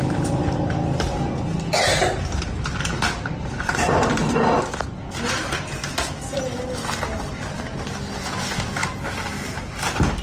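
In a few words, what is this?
wrapping paper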